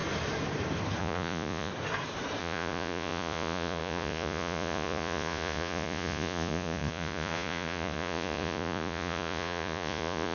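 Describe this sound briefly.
CN freight train's tank cars rolling past at speed: a steady, loud noise of steel wheels running on the rails.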